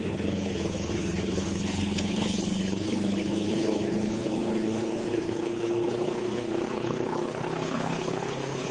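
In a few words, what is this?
diesel engine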